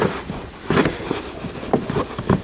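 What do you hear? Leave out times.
Light, irregular clicks and taps of a hard plastic seat trim cover being handled and worked into place by hand.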